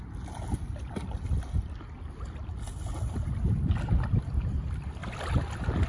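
Wind buffeting the microphone in a steady low rumble, with shallow saltwater sloshing and splashing now and then.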